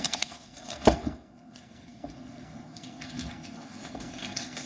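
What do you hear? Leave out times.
Handling noise from papers and small objects being handled.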